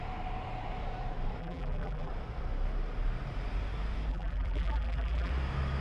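City-street road traffic: a steady wash of vehicle noise, with a low engine rumble that grows heavier in the second half and eases near the end.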